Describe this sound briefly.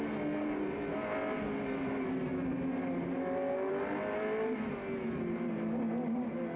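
A GT3 race car's engine, heard from inside the cabin.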